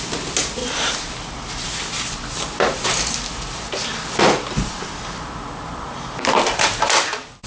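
A handful of short, sharp knocks and thuds as objects are handled and set down on a bed, the last three coming in quick succession, over a steady background hiss.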